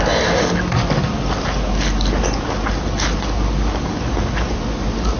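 Close-miked mouth sounds of a person eating instant noodles: soft wet chewing with small mouth clicks. A sharper click comes about a second in.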